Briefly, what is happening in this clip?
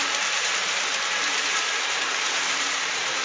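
Model E257 series train running on its track: a low motor hum under rapid clicking of the wheels over the rail joints.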